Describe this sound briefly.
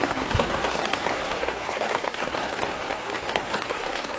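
Steady rain falling, an even hiss of drops.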